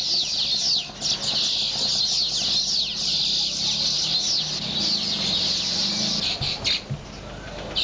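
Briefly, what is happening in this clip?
Baya weavers singing.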